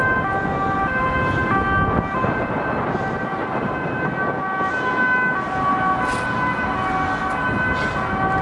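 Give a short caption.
Emergency vehicle's two-tone siren alternating between a high and a low note, over steady road-traffic noise.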